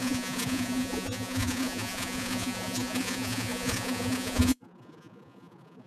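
Loud, steady machinery noise aboard a longline fishing boat, with a constant low hum under it. It cuts off abruptly about four and a half seconds in, leaving only a much quieter hiss.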